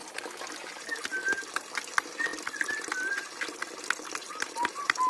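Light sharp taps of a metal tool on stone as a lump is crushed, with short whistled bird calls over them; the loudest call, a flat whistle, comes near the end.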